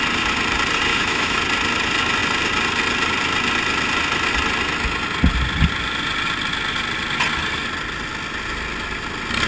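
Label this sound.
tractor engine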